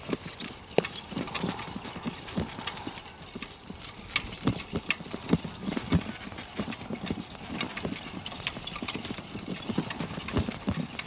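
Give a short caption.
Bicycle being ridden on a concrete road: an irregular stream of rattles, clicks and knocks over a low rumble.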